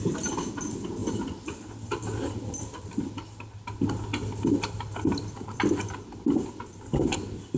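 Footsteps and a dog's paws on a wooden deck: irregular soft thuds with small clicks, over a low steady hum.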